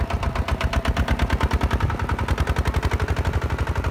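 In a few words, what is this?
walking tractor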